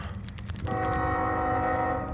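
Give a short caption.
Approaching Union Pacific GE C45ACCTE (ES44AC) diesel locomotive rumbling low and steady.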